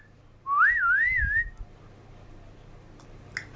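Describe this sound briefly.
African grey parrot whistling: three short whistles, a quick rising one.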